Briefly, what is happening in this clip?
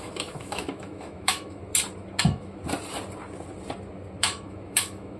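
Chocolate chips dropped by hand into an empty Prestige metal loaf pan, each landing as a sharp tick on the pan's textured bottom, about a dozen irregularly spaced ticks.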